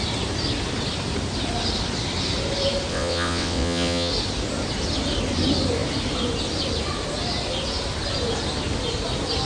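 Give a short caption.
Many small birds chirping without pause.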